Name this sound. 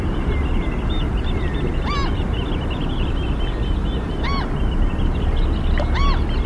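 squeaky toy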